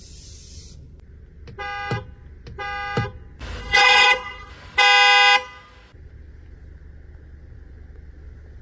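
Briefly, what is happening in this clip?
Car horn of a Volvo V90 Cross Country sounded from inside the cabin: two short toots.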